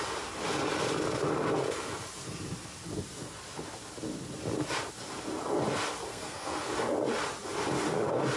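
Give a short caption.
Green epoxy grout sponge squeezed over and over in thick soap suds from Dettol-soaked bar soap and Zote flakes.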